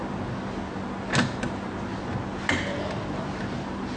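Two sharp clicks about a second and a half apart as a spring hose clamp and hose are worked into place on a power steering fluid reservoir.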